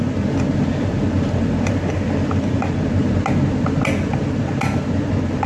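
Scattered light clicks and taps, about eight of them at irregular intervals, from the stainless-steel mixer jar and its base parts being handled while a rubber washer is fitted onto a socket screw. Underneath is a steady low background noise.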